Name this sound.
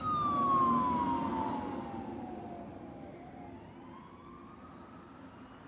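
siren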